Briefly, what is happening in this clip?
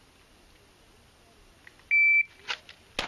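A shot timer's start beep.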